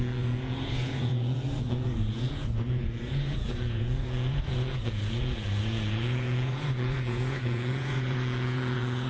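Ford farm tractor's diesel engine running flat out under full load while pulling a weight-transfer sled, with black smoke from the stack. The engine note holds mostly steady, its pitch wavering and dipping briefly a few times.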